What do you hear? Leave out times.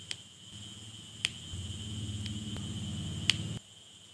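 Diamond painting drill pen tapping resin drills onto the sticky canvas.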